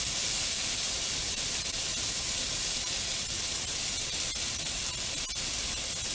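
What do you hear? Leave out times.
Pork and vegetables sizzling in a hot frying pan during a stir-fry.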